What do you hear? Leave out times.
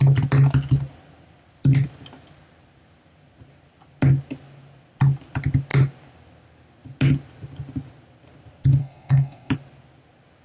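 Typing on a computer keyboard.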